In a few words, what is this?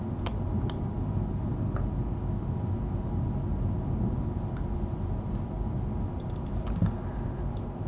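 computer keyboard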